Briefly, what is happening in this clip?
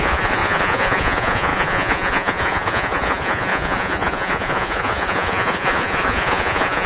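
Crowd applauding steadily, many hands clapping together.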